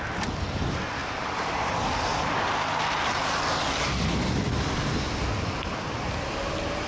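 Steady wind rush on an action camera's microphone while cycling on a wet road. A car passes close about three seconds in, its tyres hissing on the wet asphalt as the noise swells and fades. A few sharp clicks sound near the start.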